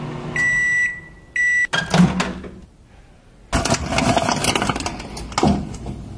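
Microwave oven beeping twice, then its door unlatching with a clunk, followed by rustling handling sounds and a few clicks.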